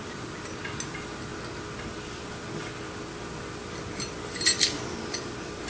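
Small steel clicks and clinks of AR-15 bolt and bolt carrier parts handled by hand during reassembly: scattered faint ticks, and a louder quick cluster of two or three clicks a little past four and a half seconds in.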